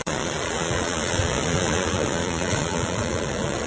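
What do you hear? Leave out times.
Waterfall pouring into a pool.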